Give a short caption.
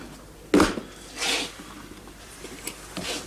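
Knocks and clatter at a wooden table as a man sits down.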